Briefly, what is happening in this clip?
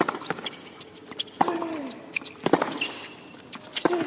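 Tennis rally on a hard court.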